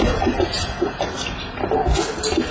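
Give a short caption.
Trading cards and their pack wrappers being handled.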